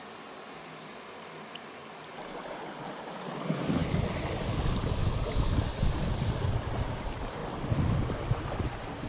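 Creek water flowing, a steady soft hiss; about three and a half seconds in it gives way to a louder, low rumbling of water and wind noise on the microphone.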